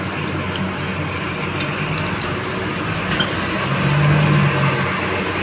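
A steady low hum that swells for about a second around three and a half seconds in, with a few faint clicks over it.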